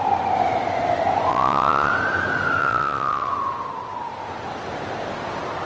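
Emergency vehicle siren wailing, its pitch falling, rising to a peak about two seconds in, then falling slowly, over a steady hiss; it grows fainter after about four seconds and begins to rise again near the end.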